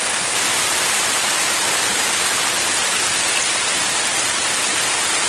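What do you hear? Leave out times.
Steady rain falling at night, an even hiss with no breaks.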